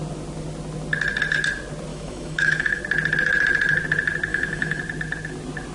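Scraped high-pitched wooden fish (muyu) giving a rattling run of fast clicks on one pitch. A short rasp comes about half a second in, then a longer one lasting about three seconds, like insects chirping. A faint low hum runs underneath.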